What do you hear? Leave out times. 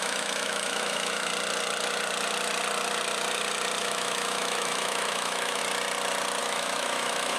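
Garden tractor engine with twin upright exhaust stacks running steadily under load as it drags a stoneboat sled in a pull.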